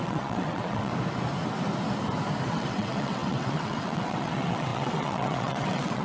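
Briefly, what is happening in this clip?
Steady road noise inside a moving car's cabin: tyres on the road and the engine running, with no break.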